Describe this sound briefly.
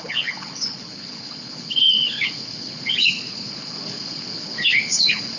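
Ambient soundscape of birds chirping over a steady high insect trill.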